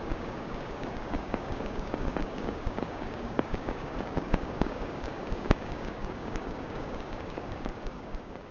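Rain falling steadily, with irregular drips hitting a surface a few times a second, fading out near the end.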